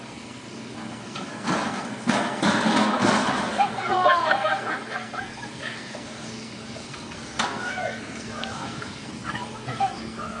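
Children's voices calling out at a distance, not clear enough to make out words, loudest in the middle and again near the end, over a steady electrical hum.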